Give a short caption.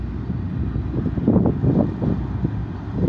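Double-stack intermodal freight cars rolling past.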